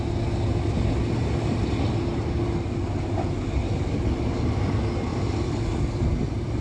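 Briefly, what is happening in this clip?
Loaded freight hopper wagons rolling past at close range: a steady rumble and clatter of steel wheels on the rails.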